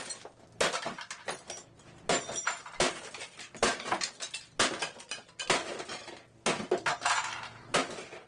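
A vintage Black & Decker CDX4 coffee cassette machine being smashed: about eight sharp blows on its plastic housing, roughly a second apart, each followed by broken plastic and glass pieces clinking and scattering.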